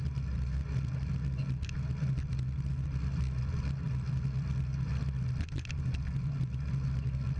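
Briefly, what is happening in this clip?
Steady road and wind noise of travelling along a road, with a strong constant low hum and a few faint clicks.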